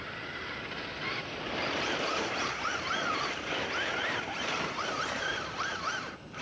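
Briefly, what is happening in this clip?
Radio-controlled Ford F-150 Raptor model truck driving over loose gravel and sand. Its motor whines, rising and falling in pitch with the throttle, over the grit of its tyres. It comes in three runs.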